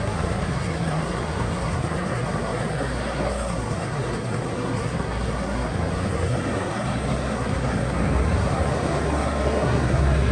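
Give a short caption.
Diesel engine of a model 1880 farm tractor running steadily under load while pulling a disc harrow across a slope.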